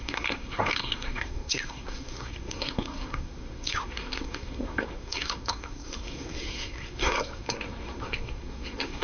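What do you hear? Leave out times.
Close-miked eating of cream cakes and pastries: bites, chewing and many small wet mouth clicks and smacks, with a few crisper crunching bites.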